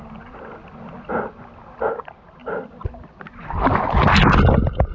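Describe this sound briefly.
River water sloshing and splashing, with a gurgling flow.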